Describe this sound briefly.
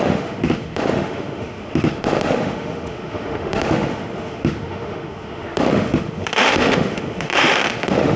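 A 100-shot, 1.25-inch firework cake (SLK C205 'Фейерверк-100') firing shot after shot.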